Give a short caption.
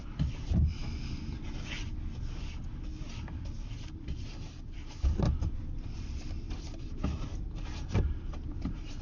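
A brush scrubbing caked chain oil and grime off a plastic motorcycle part over a diesel-and-petrol cleaning bath: a quiet, steady scratchy rubbing, broken by three short knocks.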